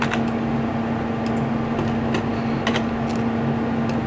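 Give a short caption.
Scattered light clicks of a computer keyboard and mouse at irregular intervals, over a steady low hum.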